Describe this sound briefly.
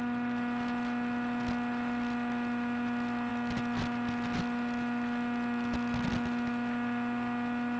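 Steady whine of a small electric-powered FPV plane's motor and propeller, heard through the onboard camera's microphone over the video downlink.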